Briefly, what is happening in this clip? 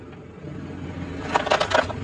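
Car tyre rolling slowly over brittle things and crushing them: clusters of sharp cracking and crunching over a low engine hum.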